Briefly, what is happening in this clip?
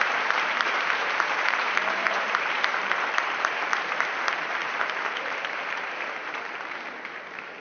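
Audience applauding.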